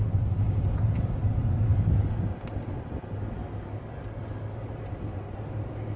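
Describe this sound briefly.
Engine and road noise inside a car cabin while driving.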